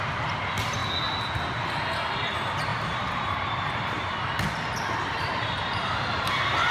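Volleyball rally in a busy sports hall: a steady hubbub of voices, with three sharp slaps of the ball being hit a few seconds apart. Shouts rise near the end.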